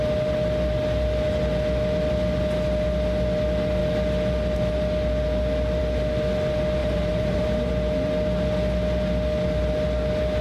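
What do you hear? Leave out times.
Cabin noise of an Embraer E170 taxiing, heard from a window seat: its General Electric CF34 turbofans at taxi power and the cabin air system give a steady hum and rush of air with a steady whine over it.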